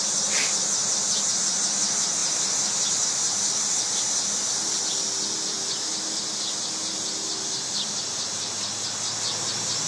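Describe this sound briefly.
A steady, high-pitched chorus of insects trilling on a summer evening.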